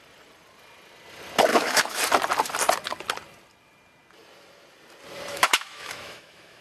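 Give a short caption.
Car tyre rolling over and crushing brittle and plastic objects, such as dry noodles and plastic toys, one after another: about six separate bursts of crunching and cracking.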